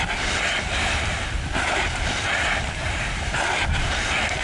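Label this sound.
breathing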